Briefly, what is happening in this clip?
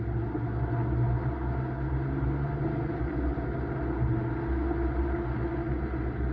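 BMW M2's turbocharged straight-six engine running steadily under way on a wet track, with a low rumble of tyres and road underneath.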